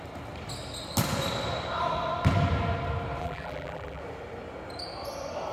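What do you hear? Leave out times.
Indoor volleyball being played: the ball is struck with sharp slaps and thuds at irregular intervals during rallies and bounces on the hardwood floor, echoing in a large hall. Players call out and shout between hits.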